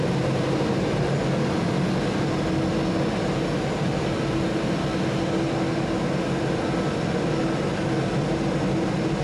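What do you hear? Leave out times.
Airbus A320-214's CFM56 jet engines running at idle: a steady loud hiss with a constant low hum.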